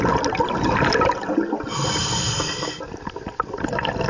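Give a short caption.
Scuba diver breathing through a regulator underwater.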